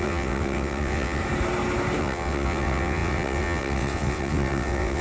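Heavy construction machinery running steadily: a low engine rumble with a constant hum. Wind gusts on the microphone.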